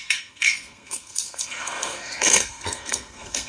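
Small plastic Lego pieces clicking and knocking as a little Lego car is handled in the hands, about five sharp clicks spread over a few seconds.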